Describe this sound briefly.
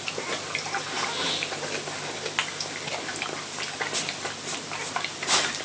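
Newborn Springer Spaniel puppies suckling at their mother: faint wet sucking and smacking.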